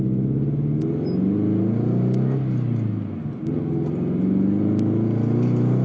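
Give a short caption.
Scion FR-S's 2.0-litre flat-four boxer engine heard from inside the cabin while driving.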